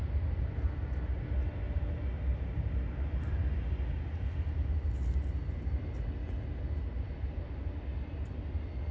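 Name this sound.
airport rumble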